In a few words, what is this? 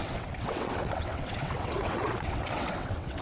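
lake waves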